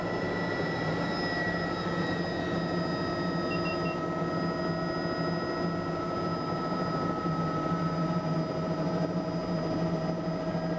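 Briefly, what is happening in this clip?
Bell 206B-III JetRanger III helicopter heard from inside the cabin: its turbine whine and rotor drone run steadily as it lifts off the helipad.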